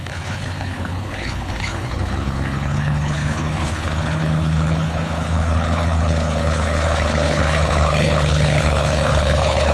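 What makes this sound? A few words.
excavator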